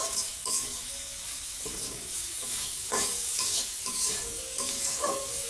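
Metal spatula stirring and scraping grated carrot halwa around a steel karahi in irregular strokes over a steady sizzle. The milk has cooked off and the carrot mixture is being stir-dried.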